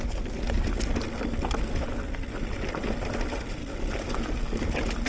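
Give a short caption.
Mountain bike riding down a dirt trail: tyres crackling over loose dirt and gravel, with scattered clicks and rattles over bumps and a steady wind rumble on the microphone.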